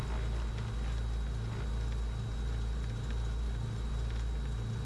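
Cessna 310Q's twin six-cylinder piston engines running at low power on the ground before the run-up: a steady low drone with a regular throb about three times a second.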